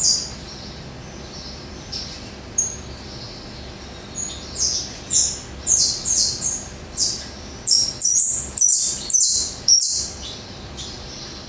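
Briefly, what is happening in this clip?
Small caged songbird singing: phrases of short, high, clear whistled notes, each held on one pitch and jumping between pitches.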